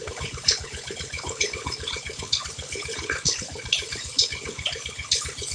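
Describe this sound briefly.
Tubewell water gushing steadily from a wide pipe and splashing onto a woven charpai bed and the person sitting in the stream, with a fast, regular low throb underneath.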